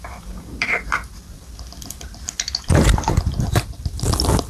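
Hands working a small plastic toy drink dispenser and its upturned plastic bottle: a few faint clicks, then from about three seconds in a cluster of louder plastic clicks and knocks with dull thumps.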